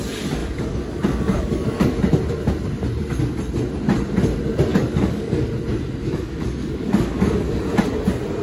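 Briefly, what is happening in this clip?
New York City subway train running close past the platform, wheels clacking over the rail joints.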